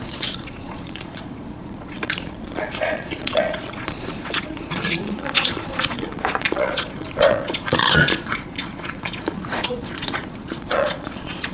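Close-up eating sounds of people biting and chewing hard-boiled eggs coated in masala sauce: wet mouth clicks and smacks throughout. One sharp, much louder click comes a little before eight seconds in.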